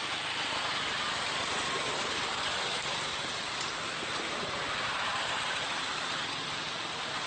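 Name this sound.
ambient noise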